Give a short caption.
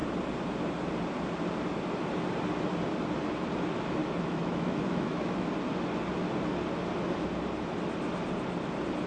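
Steady road and engine noise from a car driving: an even rush of tyre and wind noise over a constant low hum.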